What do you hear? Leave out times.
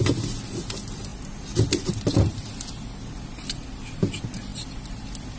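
Scattered small clicks and taps with light rustling from hands handling thread and the foam parts of a homemade mandula fishing lure.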